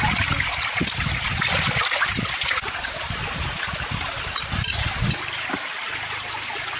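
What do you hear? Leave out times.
Shallow stream water trickling and splashing as raw squid are rinsed by hand in the current.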